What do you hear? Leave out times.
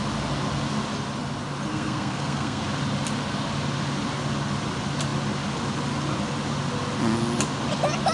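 Steady low outdoor hum with faint, distant children's voices calling now and then, and a few light clicks.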